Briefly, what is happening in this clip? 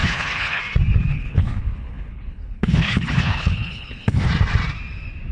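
Aerial fireworks display.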